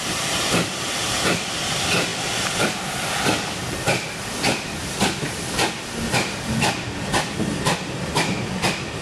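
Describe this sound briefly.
GWR Hall class 4-6-0 steam locomotive hissing steam while it stands at the head of its train. After a cut it starts away.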